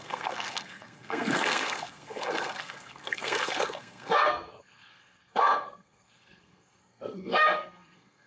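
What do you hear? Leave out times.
Cows mooing.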